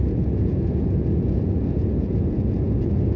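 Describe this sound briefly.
Steady aircraft cabin noise in flight: an even, loud low rush of engines and airflow that does not change.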